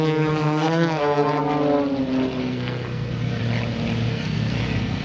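Propeller engines of two aerobatic monoplanes, an Extra 300S and an MX-2, flying in formation. The engine note rises briefly about a second in, then falls in pitch and fades, leaving a lower, steadier drone.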